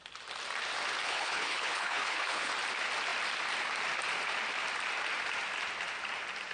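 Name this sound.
applause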